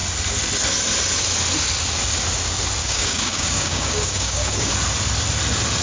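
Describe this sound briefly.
Beef tenderloins and sliced vegetables sizzling on a gas grill's grate: a steady hiss that swells now and then, with a few sharp clicks.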